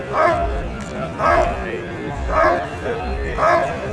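German Shepherd Dog barking at a helper in the blind, one loud bark about every second, four in all. This is the hold-and-bark of IPO protection work.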